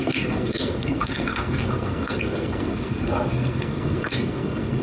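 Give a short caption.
A person eating close to the microphone.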